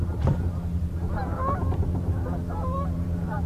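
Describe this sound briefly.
A flock of geese honking, many short calls overlapping, over a steady low hum.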